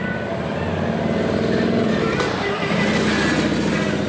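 Engine noise of a nearby motor vehicle, a steady hum that swells to its loudest about two to three seconds in and then eases off.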